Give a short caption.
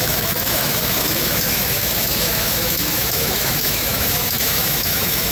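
Steady exhibition-hall din: small model engines running and clattering under a background of crowd chatter.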